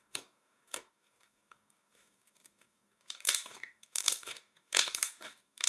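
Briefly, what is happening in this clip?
Glossy glue slime, made slick with lotion and baby oil, clicking as fingers poke and press into it.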